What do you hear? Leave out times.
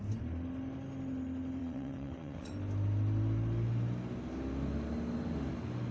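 City bus engine heard from inside the passenger cabin, pulling away and accelerating.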